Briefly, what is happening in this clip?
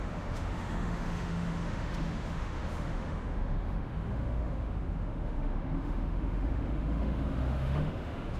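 Steady city road traffic: cars and buses running past, a continuous low rumble.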